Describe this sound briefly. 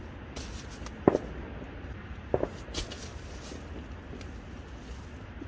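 Gear being handled inside a tent: rustling and crinkling of tent fabric and a silver foil-faced sheet. Several sharp knocks or clicks are scattered through it.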